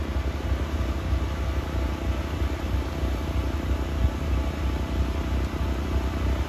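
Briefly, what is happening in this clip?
Compact sidewalk tractor with a front-mounted snowblower, its engine and blower running steadily while throwing snow.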